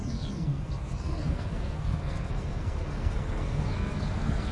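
Outdoor street ambience: a steady low rumble with birds chirping overhead in short falling notes.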